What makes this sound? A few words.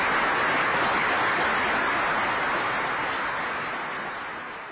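audience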